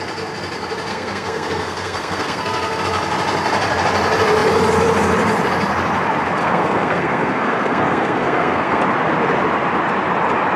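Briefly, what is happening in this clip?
Miniature steam railway train passing close by: a 0-4-2T tank engine hauling small passenger coaches, their wheels rumbling along the rails.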